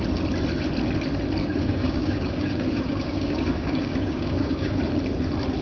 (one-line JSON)
{"title": "R. Cerca, Almada, Portugal - Fonte", "date": "2018-04-04 15:20:00", "description": "Água a cair da fonte da Casa da Cerca", "latitude": "38.68", "longitude": "-9.16", "altitude": "48", "timezone": "Europe/Lisbon"}